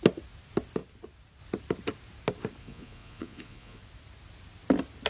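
Irregular light knocks and taps of plastic toy figures being handled and moved across a hard surface. One louder knock comes just after the start and a cluster of louder knocks comes near the end.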